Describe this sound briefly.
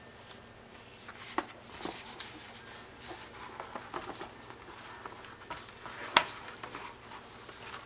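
A small child handling and turning the pages of a hardcover picture book: faint rustles and soft taps.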